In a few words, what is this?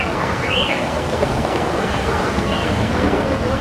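bird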